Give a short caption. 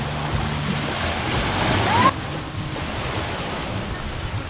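Small waves washing on the shore with water splashing in the shallows.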